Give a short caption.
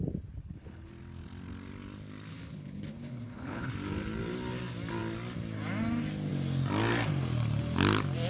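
A 65cc youth dirt bike's engine revving up and down as it is ridden round a dirt track, its pitch climbing and dropping again and again with the throttle and gear changes.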